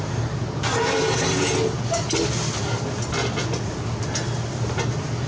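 Clothing rustling and a chair creaking and clicking as a man shifts in his seat and pulls at his T-shirt, with a louder burst of rustling about half a second in and a few sharp clicks soon after, over a steady low hum.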